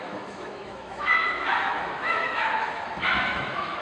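A dog giving three high-pitched barks about a second apart, over a background of voices echoing in a large hall.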